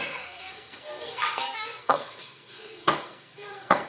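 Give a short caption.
A pestle pounding boiled, mashed bananas in a stainless-steel pot for nilupak.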